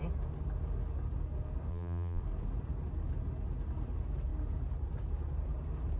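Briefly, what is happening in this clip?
Trabant 601's two-cylinder two-stroke engine running while the car drives along, heard from inside the cabin as a steady low drone.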